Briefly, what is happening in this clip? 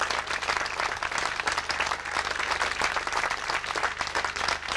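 Theatre audience applauding steadily, a dense, sustained clapping: end-of-show applause for the cast's curtain call.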